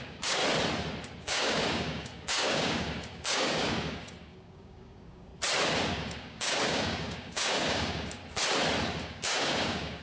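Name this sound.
rifle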